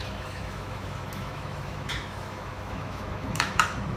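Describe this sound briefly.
Water poured from a glass pitcher into a drinking glass of ice cubes, with a few light knocks and clinks.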